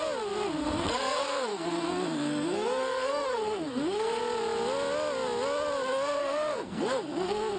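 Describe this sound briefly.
Racing quadcopter's four brushless motors (2208 2300 kV) spinning 6-inch props, heard from the onboard camera.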